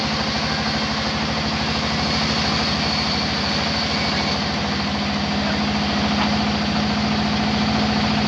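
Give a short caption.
Large wheel band saw running with a steady hum while its blade cuts wood pushed through by hand.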